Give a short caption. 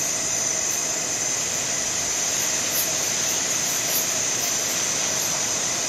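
A steady, high-pitched chorus of night insects such as crickets.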